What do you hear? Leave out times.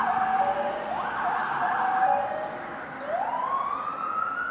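Fire engine siren wailing in repeated cycles, each rising quickly and falling more slowly.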